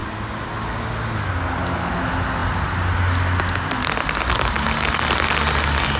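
Cordless drill motor running slowly under load, driving a screw into a vinyl trellis rail; the plastic crackles and clicks as the screw bites in, with one sharp snap about five seconds in.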